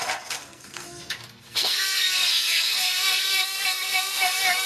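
A few handling clicks and knocks, then a small cut-off wheel spins up a little under two seconds in and cuts into a steel gas tank with a steady high whine, cutting out a rust hole.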